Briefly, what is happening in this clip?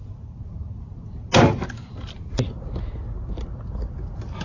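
Hand rivet gun setting pop rivets into a car's rear fender.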